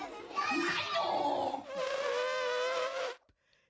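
A woman's voice, a puppeteer speaking for a character: a strained, exaggerated exclamation, then one long high cry with a wavering pitch that ends abruptly about three and a half seconds in.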